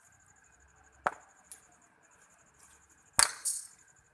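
Three sharp knocks of a cricket bat hitting a ball and the ball bouncing on a concrete practice pitch, the loudest about three and a half seconds in.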